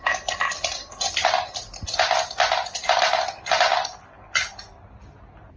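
Glass marbles rolling down a wooden marble run, clacking against each other and against the wooden track and its stick baffles in a rapid rattle. The rattle stops about four seconds in, with one last click about half a second later.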